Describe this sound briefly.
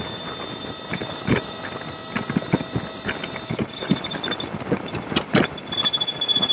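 Motorcycle at freeway speed: road and wind noise with a steady high-pitched whine and frequent irregular knocks and thumps.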